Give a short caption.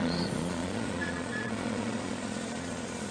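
Wood-Mizer LT15 sawmill's engine and band blade sawing steadily through a hardwood log with a 4-degree blade.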